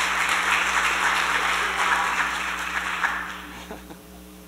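Audience applauding, a dense patter of many hands that dies away about three and a half seconds in.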